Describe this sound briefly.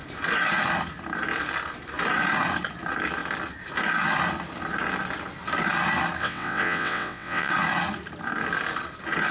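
Kukri blade being sharpened by hand.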